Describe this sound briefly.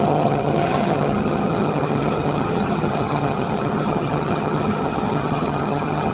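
Steady hum and hiss of machinery.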